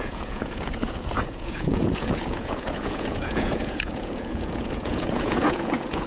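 Mountain bike riding fast down a dirt trail: a steady rumble of tyres over rough ground with scattered clattering knocks from the bike, and wind buffeting the microphone.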